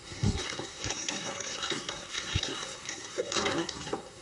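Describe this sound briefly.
Wire whisk beating a thin liquid cake batter in a glass bowl: faint, irregular clinks and taps of the metal wires against the glass, with a little sloshing of the liquid.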